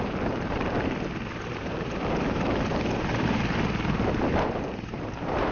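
Mil Mi-24 helicopter's twin turboshaft engines and main rotor running loud at close range, with its rotor downwash buffeting the phone's microphone as a steady rush of wind noise.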